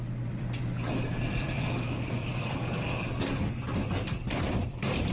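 Elevator door sliding, with a few knocks and rustling over a steady low hum.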